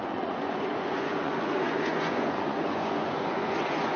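A pack of Supersport 300 racing motorcycles running hard at once, the small engines blending into one steady, dense drone that grows slowly louder.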